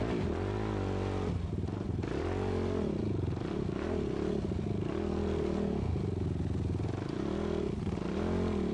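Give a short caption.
Yamaha YFZ450R sport quad's engine running on the move, its revs rising and falling again and again, with some clatter from the machine.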